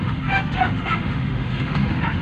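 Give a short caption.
Hunting dogs barking and yelping in quick clusters of short calls, over the low steady hum of a car engine heard from inside the cabin.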